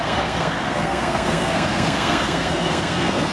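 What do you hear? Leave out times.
Diesel locomotives, led by the ET23DM/SD23T4 rebuild CSXT 1726, passing slowly with their engines running as a steady low drone over the rumble of wheels on rail.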